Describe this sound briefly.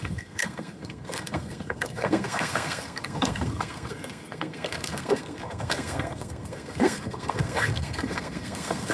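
Knife slicing and scraping through a fish's tough skin and flesh on a wooden deck, with irregular clicks, knocks and wet handling sounds over a steady background hiss of wind and water.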